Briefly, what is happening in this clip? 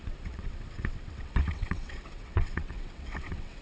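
1:10-scale RC crawler trucks driving over snowy rock, their electric motors and gears whining, with wind rumbling on the microphone and scattered knocks of tyres and chassis against the rock.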